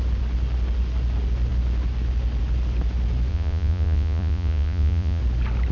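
Steady hiss with a strong low hum underneath: the worn soundtrack noise of an old film print, with no clear sound events standing out of it.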